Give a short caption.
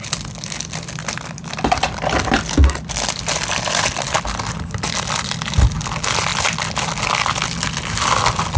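Plastic wrapping on a puzzle cube crinkling and tearing as it is handled and pulled open.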